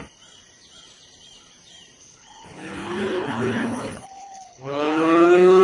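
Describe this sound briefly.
A sequence of different animal calls. First come several long, drawn-out pitched calls. After a short silence there are brief high whistled notes.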